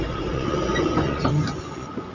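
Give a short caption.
Vehicle running along a street.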